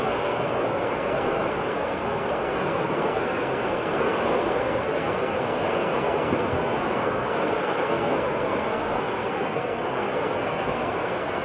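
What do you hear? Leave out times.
Ocean surf breaking and washing over rocks in a rocky cove: a steady rush of water with slight swells as the waves come in.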